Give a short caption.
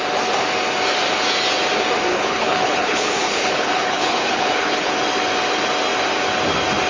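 Factory metalworking machine running steadily.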